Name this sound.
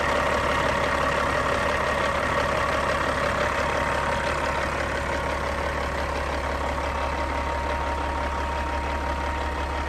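diesel engine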